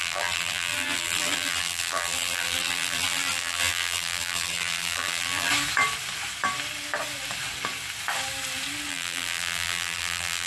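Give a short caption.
Diced chicken frying in oil with chopped onion and garlic in a nonstick frying pan: a steady sizzle as the raw meat cooks. A spatula stirs it, with many sharp clicks and short scrapes against the pan.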